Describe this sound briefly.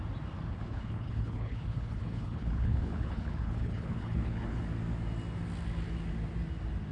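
Outdoor traffic ambience: a steady low rumble of vehicle engines going by.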